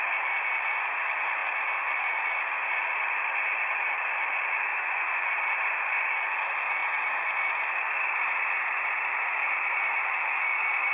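Shortwave radio receiver in lower-sideband mode on the 40-metre amateur band, giving a steady thin hiss of static with no bass or treble and no voice coming through.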